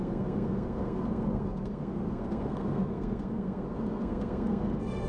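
Steady road and engine noise inside a moving car's cabin. Near the end a pitched tone with many overtones comes in.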